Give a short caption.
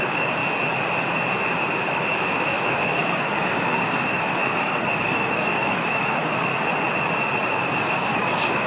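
Steady, high-pitched insect drone in tropical forest: a continuous shrill whine at two pitches over an even hiss, unchanging throughout.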